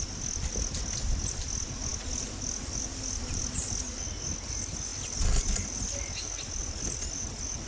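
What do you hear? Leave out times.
A steady, high-pitched, evenly pulsed insect trill, like a cricket's, runs throughout. A few sharp knocks sound at scattered moments, and there are a few faint short chirps.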